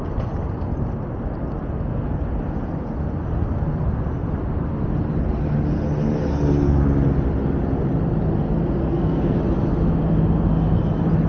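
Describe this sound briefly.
Road traffic.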